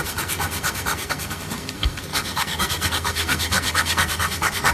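Wax crayon rubbing quickly back and forth on paper, colouring in an area with short side-to-side strokes; faint.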